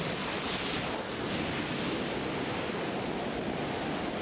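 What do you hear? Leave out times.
Airflow buffeting the microphone of a camera on a tandem skydiver's wrist while gliding under an open parachute canopy.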